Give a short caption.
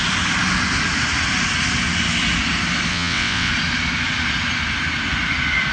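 Long passenger train hauled by a red SBB electric locomotive passing.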